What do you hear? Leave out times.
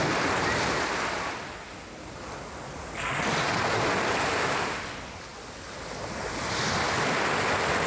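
Small waves breaking and washing up a sandy beach.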